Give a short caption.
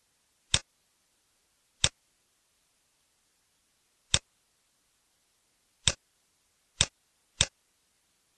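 Computer mouse button clicking.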